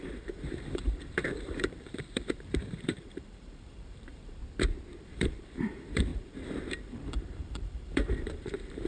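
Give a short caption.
Rustling of tall dry grass and brush against clothing and gear, with scattered sharp clicks and knocks from handling a plastic airsoft replica and its fittings.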